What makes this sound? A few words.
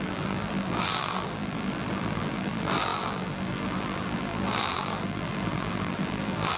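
breathing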